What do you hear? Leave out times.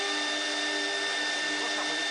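Air-cooled spindle of a CNC router running at speed, its grinding wheel working a wet stone slab. It makes a steady high whine over a lower hum that comes and goes.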